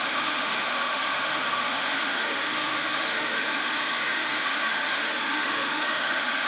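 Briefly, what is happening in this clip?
Hydraulic pump of a radio-controlled model excavator running with a steady whine while the boom and bucket dig.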